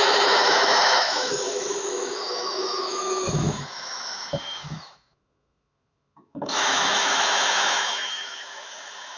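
DeWalt cordless drill spinning a stepped pocket-hole bit through a Kreg jig into plywood. It is loudest as the bit starts cutting, then eases off. It stops for about a second and a half, then drills again, loud at first and settling.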